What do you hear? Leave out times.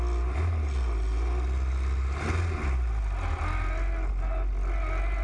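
Open-wheel race car's engine heard from the cockpit, running at low revs as the car rolls slowly.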